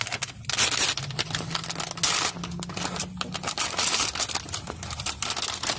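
Glossy plastic squishy blind bag crinkling and crackling as it is handled and pulled open.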